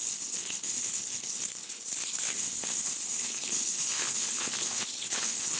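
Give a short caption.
Electric bug zapper at work: a high, hissing crackle that swells and fades several times as insects hit the charged grid, with a few sharp snaps, over a faint steady electrical hum.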